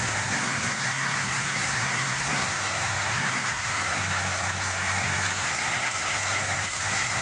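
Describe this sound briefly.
Heavy rain falling steadily on pavement, a dense even hiss.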